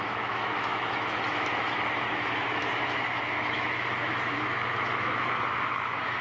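Aircraft engines running, a steady drone with an even rushing noise over it.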